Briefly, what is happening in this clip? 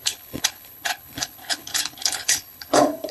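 Hinged stainless-steel sanitary clamp being unscrewed and taken off a diaphragm valve: a string of light metal clicks and ticks.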